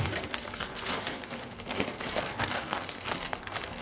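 Plastic instant-noodle packet (Samyang Buldak Carbonara) crinkling and rustling in the hand as it is handled and opened, with dense, irregular crackles throughout.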